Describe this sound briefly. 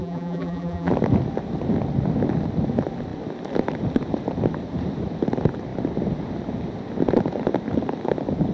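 Hurricane-force wind gusting hard against the microphone, a loud rushing buffet with crackles.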